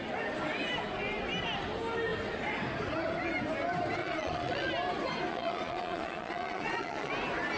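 Many voices talking and calling over one another at once: a spectator crowd's chatter, steady throughout with no one voice standing out.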